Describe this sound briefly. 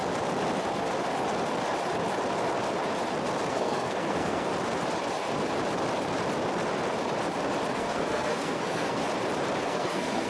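Train wheels running on the track at a steady speed: an even running noise that holds at one level throughout.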